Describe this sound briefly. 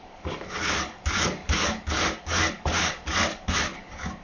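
Peeled apple being grated on the coarse holes of a metal box grater.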